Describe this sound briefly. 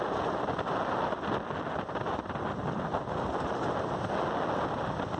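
Steady rushing wind noise on the microphone with road and engine noise from a moving vehicle.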